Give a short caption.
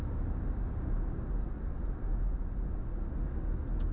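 Steady road noise inside a car driving on a wet freeway: tyres on wet pavement and engine rumble.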